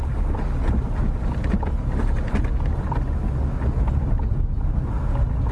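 Road noise inside a car driving on a wet unpaved rural road: a loud, steady low rumble of tyres and engine, with scattered small ticks over it.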